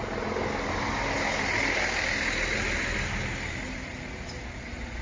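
Road traffic: a vehicle passing on the road, its noise over a steady low rumble swelling to a peak about one to two seconds in and then fading.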